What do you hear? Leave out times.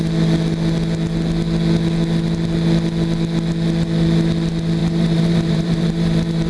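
Weight-shift trike's engine and pusher propeller running at a steady, unchanging pitch in flight, with wind rush underneath.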